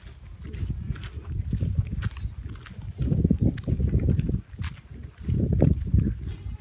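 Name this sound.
goat herd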